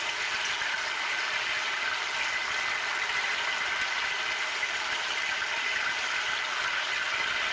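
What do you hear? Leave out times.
Flour-battered chicken pieces deep-frying in hot oil in a wide pan, a steady loud sizzle as they fry until golden.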